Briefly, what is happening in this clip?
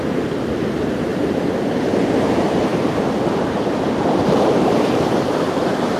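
Ocean surf breaking and washing up onto a sandy beach.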